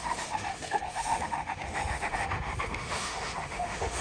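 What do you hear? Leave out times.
Dogo Argentino dog panting rapidly and steadily with its mouth open, in quick regular breaths.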